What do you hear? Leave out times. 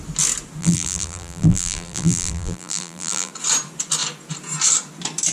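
Irregular metallic clicks and clinks of pliers working at hoses in a truck's engine bay.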